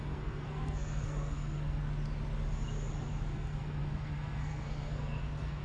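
Steady vehicle rumble with a constant low hum, and faint brief high squeals about every two seconds.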